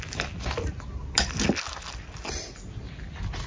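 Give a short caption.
Tea poured from a ceramic teapot into a glass, rising a little in pitch as the glass fills, after a quick run of clinks as the teapot and glass are handled.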